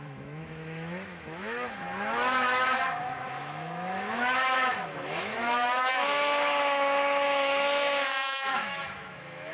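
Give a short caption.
Polaris PRO RMK snowmobiles' two-stroke engines revving hard in deep powder.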